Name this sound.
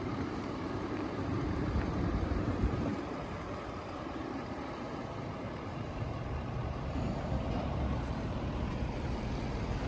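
diesel engine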